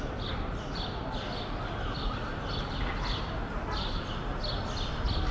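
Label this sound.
ambience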